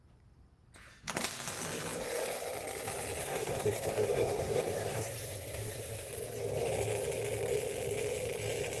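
MIG welding arc struck about a second in, then a steady sizzle, burning Böhler Diamond Spark cored wire fed from a Miller 252 run wide open.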